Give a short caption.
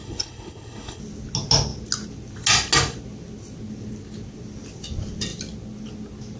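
Metal fork and knife clicking and scraping against a plate while cutting food, with soft chewing in between.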